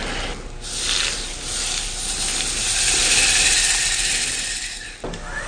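Candy sprinkles poured from a glass jar onto wet epoxy in a mold, a continuous high rattling hiss that starts about a second in, swells, and fades out about five seconds in.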